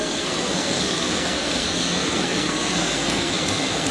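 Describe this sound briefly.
Steady rushing air noise from a spinning ceiling fan close to the microphone.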